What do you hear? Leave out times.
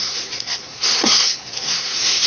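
Hands squeezing and rubbing dry, crumbly shortbread dough (flour, butter and sugar, no liquid) in a mixing bowl. It makes an uneven rustling, scraping sound, stroke after stroke, with a couple of light knocks against the bowl.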